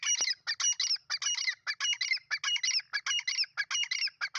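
Grey francolin (teetar) calling: a fast, loud run of harsh repeated notes in groups of three, about four notes a second, stopping abruptly near the end.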